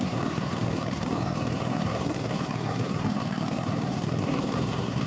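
Schlüter Super Trac 2200 tractor's diesel engine running steadily as it pulls a plough through deep mud.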